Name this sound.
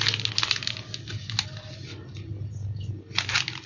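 plastic wrapper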